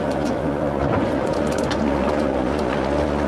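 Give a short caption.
Boat engine running steadily with wind and water noise, and a few short clicks.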